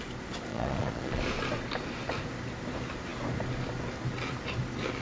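Chewing a crispy breaded fried chicken finger, a bite at the start and faint crunching clicks of the breading scattered through.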